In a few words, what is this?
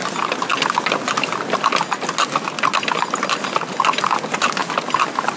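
hooves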